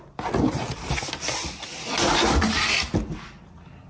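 Molded pulp packing insert and cardboard box flaps scraping and rustling as the insert is pulled out of a rice cooker's shipping box, with a few sharp knocks. It fades to faint rustling near the end.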